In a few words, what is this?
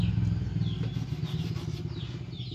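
engine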